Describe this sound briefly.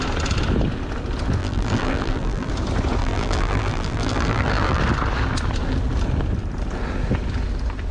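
Ragley Big Al mountain bike ridden fast over a dirt trail: constant wind rumble on the microphone and tyre noise, with many short clicks and clatters from the bike. The rider says the rattle sounds like something's broken and thinks a foam insert would sort it.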